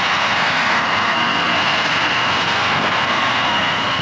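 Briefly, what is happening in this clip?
Claas Lexion 750 combine harvester working in wheat: a steady heavy machine drone.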